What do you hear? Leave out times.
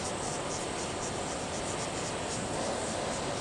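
Insects chirping in quick, high-pitched repeated pulses over a steady hiss of bush ambience.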